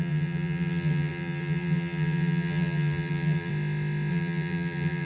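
Steady electrical mains hum: a low drone with several fixed higher tones above it.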